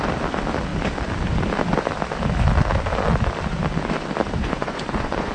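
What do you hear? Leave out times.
Steady rain pattering on an umbrella held overhead, with low gusts of wind rising and falling now and then.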